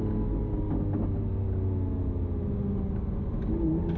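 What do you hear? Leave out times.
Lamborghini Aventador S's naturally aspirated V12 under hard acceleration in Corsa mode, heard from inside the cabin.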